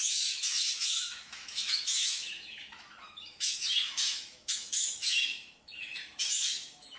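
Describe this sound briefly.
Budgerigars chattering, warbling and chirping: the breeding-season chatter played to stimulate budgies to breed.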